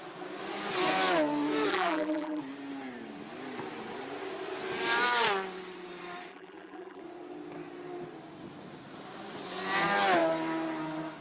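Racing motorcycles passing at speed one after another. Each engine note swells as the bike nears and drops in pitch as it goes by: two close together near the start, one about halfway through and one near the end.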